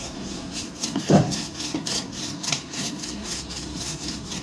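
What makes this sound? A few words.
paintbrush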